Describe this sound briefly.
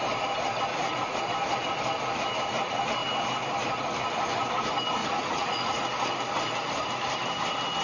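Barbed wire making machine running at speed: the spinning strand-twisting head and the barb-forming mechanism make a steady whirring hum with a fast, even mechanical clatter that goes on without a break.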